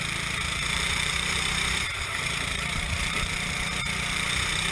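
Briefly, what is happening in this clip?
Racing kart engine at full racing pace, heard from an onboard camera, its pitch rising and falling repeatedly as the kart accelerates and lifts through the corners, under a steady rush of wind noise.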